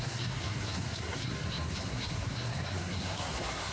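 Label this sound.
animal chirp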